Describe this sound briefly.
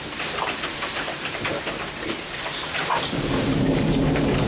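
Rain falling during a thunderstorm, with single drops ticking sharply on a surface.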